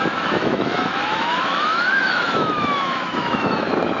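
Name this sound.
siren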